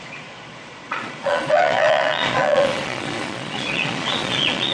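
A single loud, drawn-out animal call of about two seconds, starting about a second in, followed by fainter, higher calls near the end.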